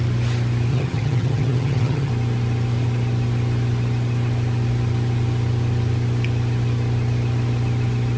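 Steady low electrical hum with a faint hiss, unchanging throughout, with a couple of faint light ticks.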